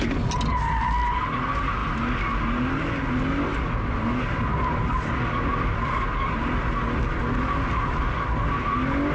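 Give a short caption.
BMW E36's straight-six engine revving up and down over and over as the car drifts.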